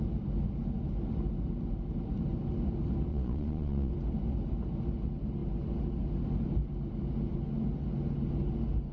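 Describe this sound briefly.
Steady low rumble inside the cabin of a Boeing 737-900 taxiing after landing: its CFM56-7B engines running at idle with a steady low hum, mixed with the rumble of the landing gear rolling over the taxiway.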